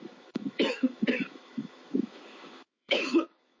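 A person coughing several short times, the last cough, near the end, the loudest.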